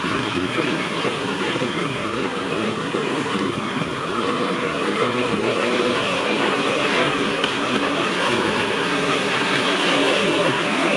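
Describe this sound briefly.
Shorebreak surf: waves breaking close to the beach and white water washing up the sand in a steady wash of noise, with wind on the microphone.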